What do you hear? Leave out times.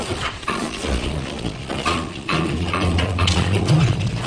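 Cattle moving about in the steel bed of a livestock truck: scattered knocks and thuds of hooves and bodies against the floor and slatted sides, with a low call from the cattle late on.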